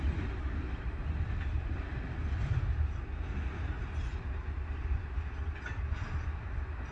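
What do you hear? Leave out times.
Freight train rolling past, its wheels rumbling and clattering steadily on the rails.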